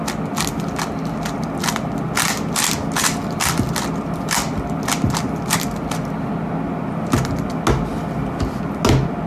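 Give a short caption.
Rubik's cube being turned at speed, its plastic layers clicking and clacking in irregular bursts.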